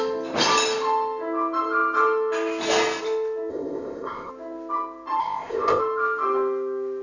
Pavia, Italy - Dishes and piano
Sound of someone exercising piano on the backroung, someone else putting in order the kitchen on the foreground.